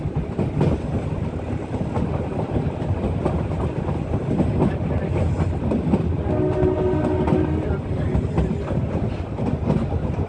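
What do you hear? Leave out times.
A meter-gauge passenger train heard from inside a coach: steady wheel-and-rail clatter with the clicks of rail joints, and a YDM-4 diesel locomotive working hard as it accelerates.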